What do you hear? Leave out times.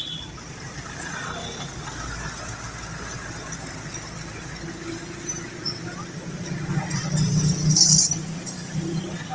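Road traffic: vehicle engines running with a short horn toot.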